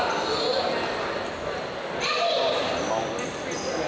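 Indistinct voices of people talking in a large echoing hall, with one voice standing out louder a little past halfway.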